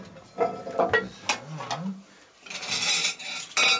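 Cast-iron Dutch oven being handled: several sharp metal knocks and clinks in the first half, then a rough scraping rub over the last second and a half. A brief hummed voice sound comes in the middle.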